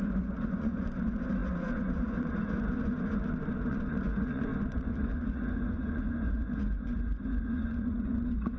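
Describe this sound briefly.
Steady rolling hum of a knobby mountain-bike tyre on asphalt.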